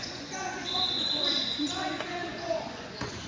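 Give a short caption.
Basketball game in a large echoing hall: a ball bouncing and spectators talking and calling out.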